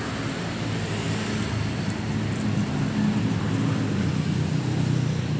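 Road traffic: a motor vehicle's engine hum over steady road noise, growing louder towards the end as it passes close by.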